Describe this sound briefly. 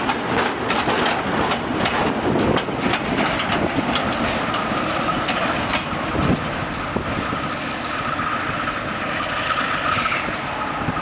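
Empty diesel-hauled freight train passing close by. The locomotive's engine comes first.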